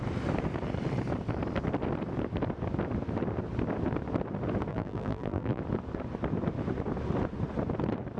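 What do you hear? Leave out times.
LiAZ-677M city bus under way: its V8 petrol engine and road noise run steadily, with wind buffeting the microphone at the side window.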